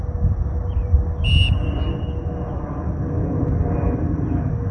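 One short, shrill referee's whistle blast about one and a half seconds in, over a steady low rumble of outdoor background noise with a faint steady tone.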